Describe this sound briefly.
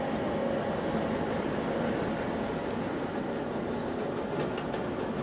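Freight train hauled by a Korail 8500-class electric locomotive passing on the line: a steady rumble of wheels on rail with scattered clicks.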